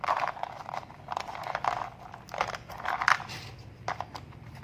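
Small hard candy tablets clattering out of a plastic candy bottle into a palm, with the plastic bottle rattling and clicking as it is handled, in several short bursts. A single sharp click near the end is the loudest sound.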